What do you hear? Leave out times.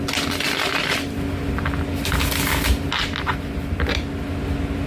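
A tarot deck being shuffled by hand, in several short rustling bursts with pauses between, over a steady low mechanical hum.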